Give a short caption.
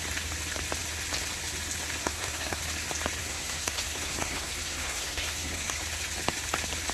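Steady rain, a dense patter of many small drop hits.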